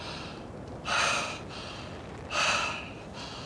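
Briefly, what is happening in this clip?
A person breathing hard.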